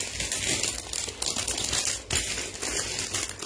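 Crinkling and rustling of a white handbag being handled and turned over, with many small, irregular clicks.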